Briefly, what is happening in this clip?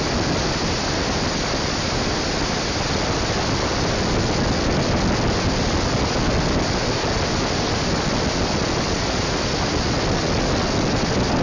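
Clone-class go-kart's single-cylinder engine running at speed on the track, heard from on board and buried in loud, steady wind rush on the microphone.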